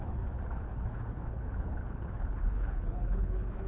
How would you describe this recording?
9am, street sounds recorded from my 1st floor hotel room window. Just as it started to lightly snow.